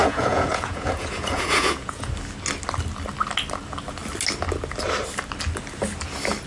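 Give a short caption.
Close-up eating sounds: biting and wet chewing of soft white pieces of food by a person and a baby monkey, with irregular small clicks and smacks.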